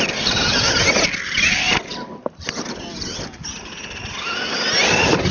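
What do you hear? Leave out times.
Radio-controlled monster truck's motor whining as it is throttled, its pitch rising and falling, with two brief drop-outs when the throttle is let off.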